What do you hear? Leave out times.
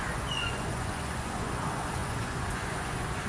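Outdoor ambience.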